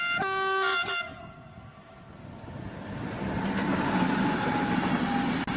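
SBB Re 460 electric locomotive sounding its horn: two short notes lasting about a second, the second lower than the first. Then the train's running noise on the rails swells as it approaches and passes close by.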